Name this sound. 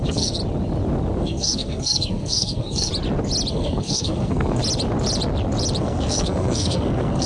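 eaglet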